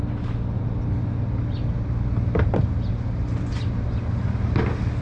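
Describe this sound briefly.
Scattered light knocks and taps as slabs of mullet roe and wooden drying boards are handled.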